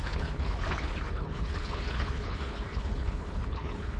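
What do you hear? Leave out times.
Steady low rumble of a ship under way.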